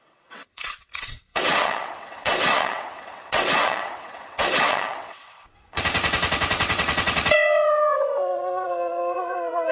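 A cat hissing in four sharp bursts, then a cat's loud cry: a harsh, rapidly pulsing buzz about six seconds in that turns into a long, wavering yowl falling in pitch.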